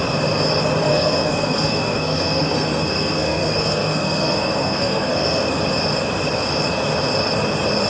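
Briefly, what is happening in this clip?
Crickets chirping faintly.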